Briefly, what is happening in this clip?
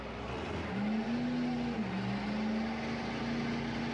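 Engine of a lifted mud truck held at high revs under full load in a truck tug of war.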